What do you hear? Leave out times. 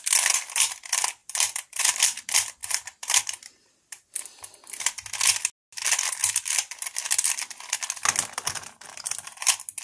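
A plastic 3x3 Rubik's cube being turned fast by hand in a timed solve. Its layers click and clack in rapid runs of turns, with brief pauses between runs.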